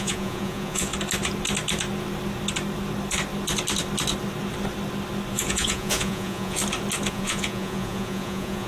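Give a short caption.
Computer keyboard keys being typed in short, irregular clusters of clicks with pauses between them, over a steady faint hum.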